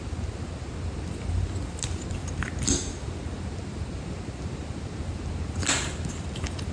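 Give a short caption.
About five short, sharp clicks and taps from a small plastic cosmetic bottle being handled and applied over white slime in a glass dish.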